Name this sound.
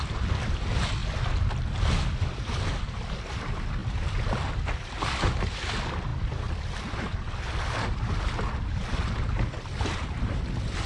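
water splashing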